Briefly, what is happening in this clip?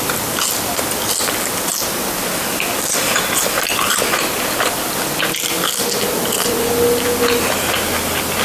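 Close-up mouth sounds of a person biting and chewing Cajun fries: soft, wet clicks and smacks scattered irregularly throughout.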